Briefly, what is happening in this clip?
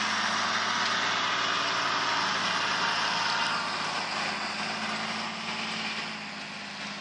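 John Deere tractor's diesel engine running under load as it pulls a disc harrow through stubble. It passes close by.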